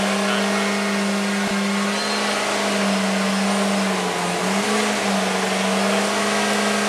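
MegaBots Mk. III robot's LS3 V8 engine and hydraulic pumps running, a loud steady hum over a wide hiss. The pitch sags briefly about halfway through.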